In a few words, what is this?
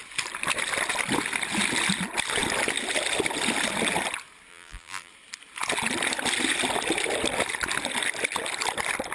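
water splashing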